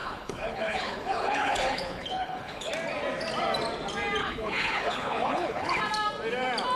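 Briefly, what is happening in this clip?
Basketball dribbling and bouncing on a hardwood gym floor among players' and spectators' voices, all echoing in the hall.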